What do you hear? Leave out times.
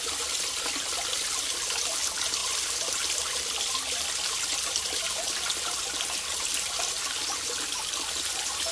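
Water trickling and splashing as it falls in thin streams off a rock-and-boulder garden cascade into a small pool.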